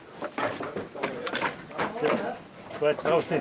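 Several sharp knocks of wood and plastic crates being handled and unloaded from a metal utility trailer, the loudest about two seconds in. Indistinct voices can be heard between the knocks.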